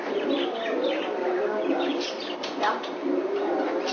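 Birds calling: repeated low cooing notes with higher short chirps, and one quick rising call about three seconds in.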